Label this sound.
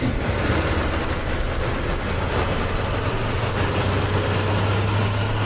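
truck engine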